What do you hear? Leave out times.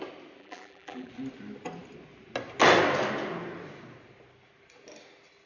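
Hand tools and metal parts being worked during a teardown: scattered small metallic clicks and ticks.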